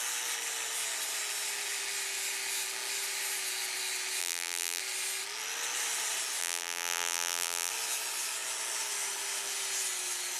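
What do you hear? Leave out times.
Electric angle grinder with a sanding disc sanding a carved wooden pumpkin: the motor runs steadily under the rubbing of abrasive on wood. Its pitch drops each time the disc is pressed into the wood and picks up again as it is eased off, several times over.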